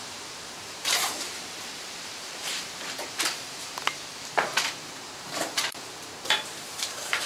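Footsteps and scuffs on a concrete porch at an irregular pace, about one a second, over a steady hiss.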